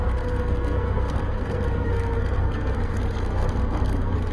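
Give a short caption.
Cessna 152's four-cylinder Lycoming O-235 engine and propeller heard from inside the cabin, running with a steady drone as the plane rolls along the runway.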